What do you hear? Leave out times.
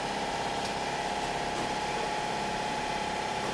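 Steady mechanical hum with a constant pitch, broken by a few sharp knocks.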